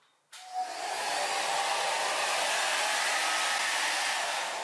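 Brock HD8501RD hair dryer switched on at its second setting about half a second in, blowing with a steady, loud rush of air. The rush dies away near the end.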